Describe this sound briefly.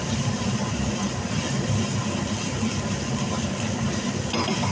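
Vegetables and tomato frying in a pan, stirred with a silicone spatula, over a steady low hum.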